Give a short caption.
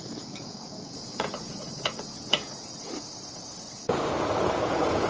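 A steady high insect buzz with a few light clicks.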